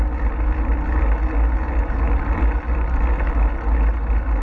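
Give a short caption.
Wind buffeting the GoPro's microphone on a moving bicycle: a steady, loud, low rumble.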